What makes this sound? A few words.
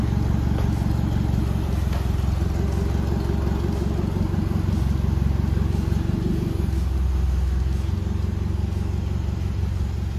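vehicle engine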